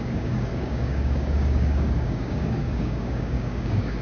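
Steady low rumble with an even hiss: background noise in an aquarium shop, where tanks and their equipment are running. The rumble swells slightly about one and a half seconds in.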